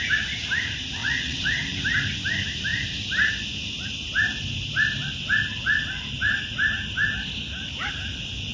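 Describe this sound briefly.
Outdoor dusk chorus.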